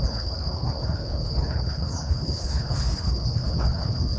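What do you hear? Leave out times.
Steady high-pitched insect chorus, like crickets at dusk, over a low steady rumble, with a few faint clicks.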